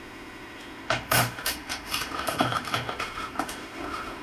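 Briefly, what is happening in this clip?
Scattered light clicks and taps, with a few brief scrapes, of an MSI Titan 18 HX laptop being handled and taken apart.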